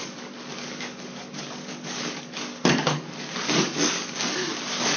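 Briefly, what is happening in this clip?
Plastic mailer bag rustling and crinkling as it is handled and opened.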